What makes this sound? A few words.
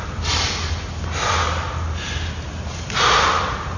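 breathing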